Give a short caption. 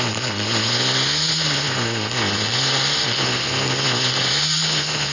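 An electric vegetable slicing machine runs with a steady hum as its rotating blade slices a green vegetable into rounds.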